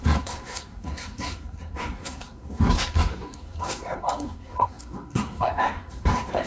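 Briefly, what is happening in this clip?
A basketball bouncing on a concrete driveway in scattered low thuds.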